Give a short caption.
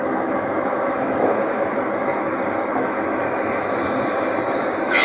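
Drilling rig floor machinery running with a steady mechanical din.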